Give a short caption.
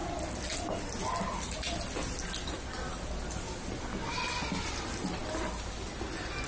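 Eating by hand: irregular wet clicks and smacks as fingers mix rice with dal and curry on a steel plate, along with chewing.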